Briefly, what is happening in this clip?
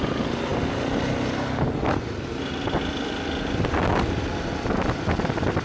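Four-wheeler (ATV) engines running at riding speed over a gravel track.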